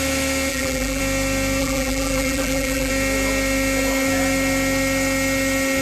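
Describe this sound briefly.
Hydraulic power unit running: the electric motor and pump give a steady hum with constant high whine tones. The low drone shifts in steps a few times while the panel knob is turned.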